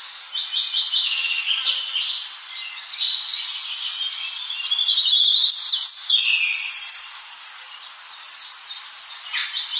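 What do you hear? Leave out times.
Forest birdsong.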